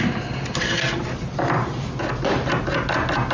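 Abrasive scraped back and forth over a soldering iron's tip to clean it: a series of short rasping strokes, sparse at first and then about four a second in the second half.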